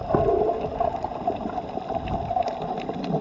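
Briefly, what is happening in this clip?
Muffled water sloshing and gurgling, picked up by an action camera in its waterproof housing while snorkeling.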